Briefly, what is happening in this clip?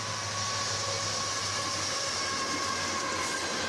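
Union Pacific freight train passing.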